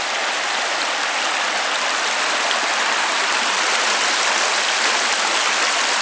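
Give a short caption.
Shallow mountain creek running over a rocky bed: a steady rush of water, growing a little louder.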